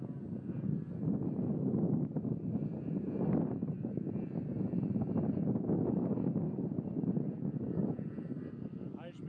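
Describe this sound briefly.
Twin KnB .61 two-stroke glow engines of a large radio-controlled model plane running at a distance overhead, a faint wavering whine under heavy wind buffeting on the microphone.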